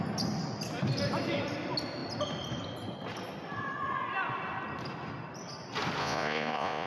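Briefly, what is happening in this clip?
A basketball being dribbled on a wooden indoor court, with sneakers squeaking and players shouting, all echoing in a large gym.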